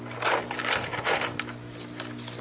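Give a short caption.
Dry twigs and sticks clattering and cracking as they are handled and dropped into a plastic bucket.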